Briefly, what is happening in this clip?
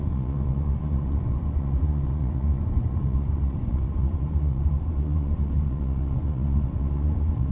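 Steady low cabin rumble of a Boeing 737-900 on final approach: its CFM56 jet engines and the rushing airflow, with a faint steady high tone above it, heard from inside the passenger cabin.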